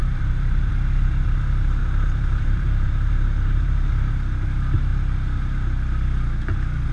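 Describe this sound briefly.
ATV engine running steadily while riding, with a heavy low rumble throughout.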